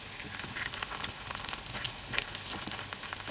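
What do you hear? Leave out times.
Paniyaram batter frying in oil in the wells of a kuzhi paniyaram pan.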